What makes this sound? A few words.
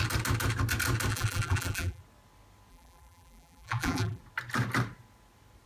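teleprinter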